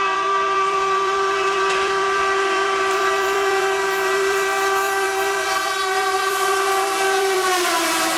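WCAM-2P electric locomotive's air horn sounding continuously as the express approaches at speed. The horn's pitch drops near the end as the locomotive passes, and the rush of passing coaches follows.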